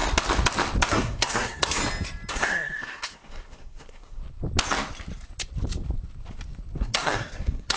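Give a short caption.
Pistol shots fired in quick strings, each hit answered by the ringing clang of a steel plate target. Several strings follow one another with short pauses between them.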